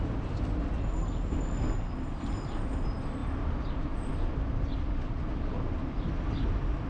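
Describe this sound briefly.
Steady low rumble of a bicycle rolling over brick paving.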